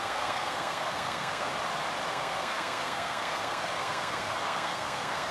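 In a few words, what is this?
stream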